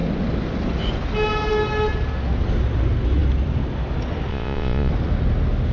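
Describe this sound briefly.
Steady road traffic noise from cars.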